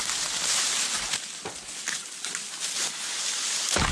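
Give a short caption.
A dead tree trunk being dragged and scraped through dry leaf litter and twigs, with footsteps crunching and small snaps.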